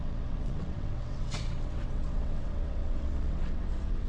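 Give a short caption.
An engine idling steadily: a low, even hum that holds one pitch.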